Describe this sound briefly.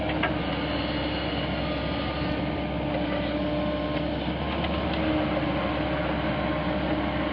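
Caterpillar 307D compact excavator's diesel engine running under load as the boom, arm and bucket are worked, with a steady whine whose pitch shifts as the controls move.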